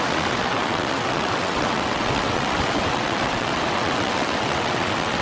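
Mountain river rushing over shallow rock ledges and riffles: a steady, even roar of whitewater.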